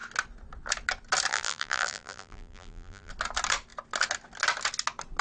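3D-printed HTPLA support material crackling and snapping in quick, irregular clicks as it is squeezed and pried loose from inside the print by hand.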